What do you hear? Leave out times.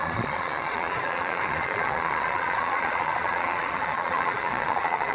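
High-speed electric train running past on an elevated viaduct.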